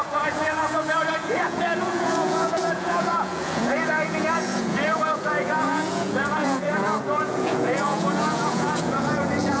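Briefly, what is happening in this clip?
Several folkrace cars racing together, their engines revving up and down in overlapping rising and falling notes.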